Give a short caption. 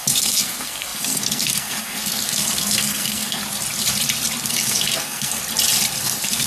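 Kitchen tap running into a stainless-steel sink, the stream splashing over a gutted fish held in the hands as its belly cavity is rinsed out.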